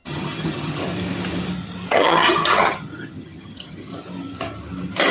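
Metal ladle scraping through stir-fried greens in an aluminium cooking pot as they are scooped out, in two short bursts about three seconds apart, over a faint steady hum.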